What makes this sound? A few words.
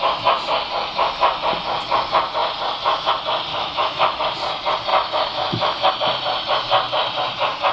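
model locomotive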